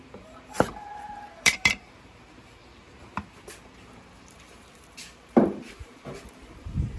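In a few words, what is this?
knife chopping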